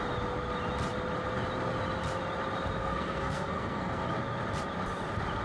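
Sport motorcycle engine running at highway speed, its pitch rising slowly as the bike gathers speed, mixed with heavy wind rush on the mounted camera's microphone. Short ticks come through about once a second.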